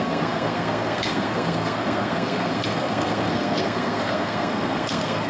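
A steady low hum with about five faint, short clicks scattered through it.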